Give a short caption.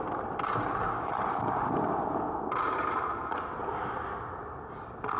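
Hockey goalie skates scraping and cutting the ice, broken by a series of sharp knocks of gear striking the ice, each ringing on in the rink's echo.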